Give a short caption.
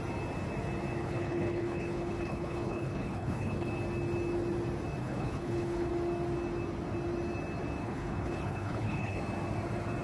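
SDA-1300 relief sanding machine running: its rotating sanding drums work MDF door fronts.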